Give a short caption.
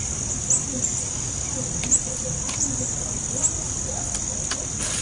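Insects chirring steadily at a high pitch, with a few light clicks and rustles of hands working wet hypertufa.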